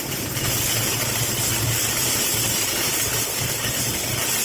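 Car engine running steadily with a low hum, under road and wind hiss, heard from inside a car driving slowly.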